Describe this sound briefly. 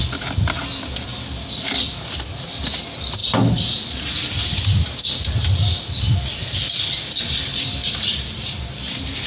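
Light rustling and scraping of hands and a rag working in a car's engine bay with the engine off.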